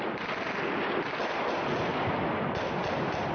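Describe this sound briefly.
Gunfire during a firefight: many sharp cracks scattered through a steady rushing noise on a helmet-mounted camera's microphone.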